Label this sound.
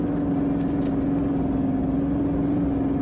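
vehicle engine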